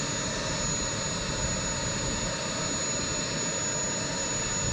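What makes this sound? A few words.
gas turbine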